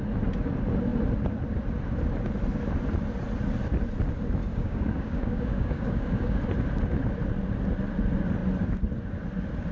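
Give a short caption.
Steady wind rush on the microphone of a camera riding on a road bike at about 25 to 30 mph.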